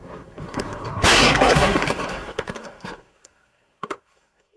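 Car crash: a loud impact about a second in, followed by glass shattering and debris clattering for about two seconds, after which the sound cuts out suddenly. One short knock comes near the end.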